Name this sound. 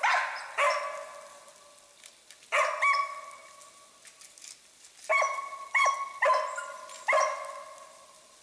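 dog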